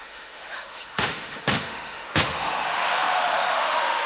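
Fireworks exploding overhead: three sharp bangs in just over a second. They are followed by a steady din of many people's voices.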